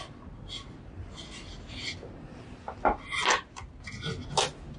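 Picture cards being handled as one is set down and the next picked up: soft paper rustles, then a few short sharp taps and scrapes about three to four and a half seconds in.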